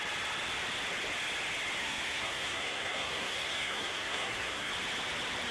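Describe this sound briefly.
RC car's motor and drivetrain heard from a camera mounted on the car: a loud, steady, noisy rush with a faint high whine that drifts a little in pitch as it runs along the road.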